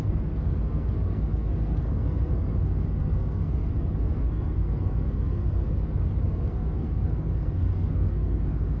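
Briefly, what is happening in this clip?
Steady tyre and wind noise of a Mercedes-Benz at motorway speed, heard from inside the cabin as a low, even rumble.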